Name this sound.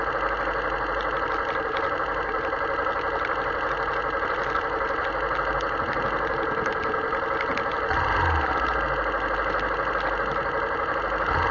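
motorcycle engine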